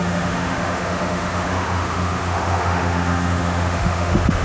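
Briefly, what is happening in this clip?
Piston aircraft engine running steadily at low power, a deep even hum.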